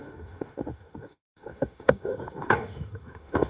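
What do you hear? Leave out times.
A few sharp knocks of wood being struck.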